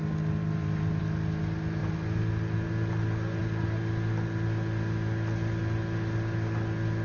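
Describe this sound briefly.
Outboard motor of a coach's launch running steadily while pacing a rowing eight.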